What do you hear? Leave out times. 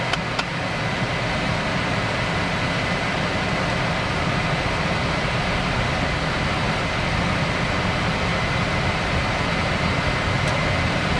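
A 2016 Honda Vezel RS driving along, heard as a steady wash of road and wind noise with a faint steady whine.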